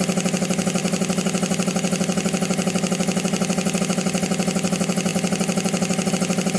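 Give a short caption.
Reciprocating piston air compressor running steadily with a fast, even pulse as it pumps the tank back up, the gauge climbing from about 120 toward the 140 psi cut-out of its pressure switch.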